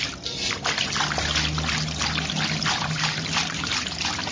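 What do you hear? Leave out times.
Warm water swishing in a stainless steel bowl as sugar and salt are stirred into it to dissolve, a continuous, rapid swishing.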